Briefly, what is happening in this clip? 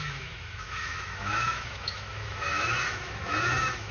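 Off-road 4x4's engine running at a steady low idle.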